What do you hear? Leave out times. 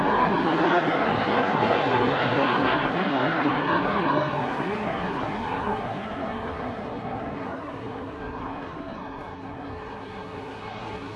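Airbus A330 jet on final approach passing close by: a loud, even jet-engine rush with a faint steady whine.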